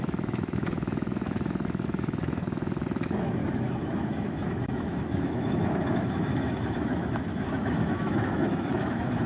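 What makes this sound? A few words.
steam roller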